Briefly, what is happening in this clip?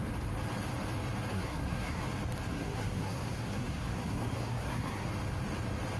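Steady drone of an Ashok Leyland 180 HP truck's diesel engine and road noise, heard from inside the cab while cruising on the highway.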